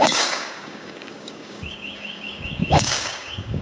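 Two sharp cracks about two and a half seconds apart, golf clubs striking balls on full shots. A quick run of faint high chirps sounds between them.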